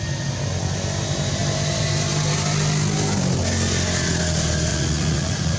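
An engine running steadily with a low hum, its pitch dropping a little about halfway through, over a steady hiss.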